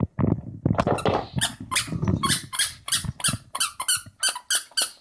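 Dog biting down on a plush squeaky toy, squeaking it over and over. The squeaks are irregular at first, then settle into a quick, even run of about four a second.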